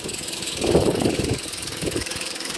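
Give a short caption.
Garden tractor's small engine running steadily as it tows a trailer.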